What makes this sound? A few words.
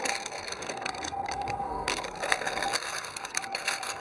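plastic wrapper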